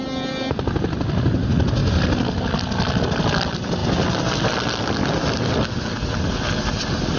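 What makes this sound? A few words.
helicopter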